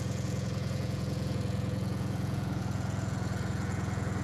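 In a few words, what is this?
engine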